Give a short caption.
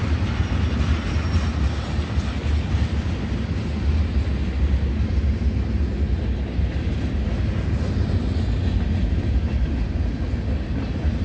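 Freight train cars (tank cars, hoppers and boxcars) rolling past close by: a loud, steady low rumble of steel wheels on the rails.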